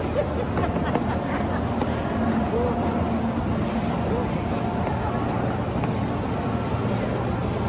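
Steady crowd babble and background hubbub of a busy indoor ice rink, with an even wash of noise underneath.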